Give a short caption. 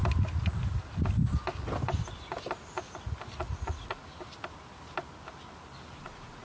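Plastic air filter housing lid on a Citroën DS3 being refitted and its screws tightened with a ratchet: scattered small clicks and knocks of tool and plastic, with three spells of duller, low handling bumps.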